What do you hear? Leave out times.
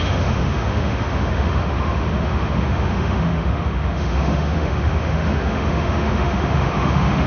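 Caterpillar 966D wheel loader's six-cylinder diesel engine running steadily as the machine works.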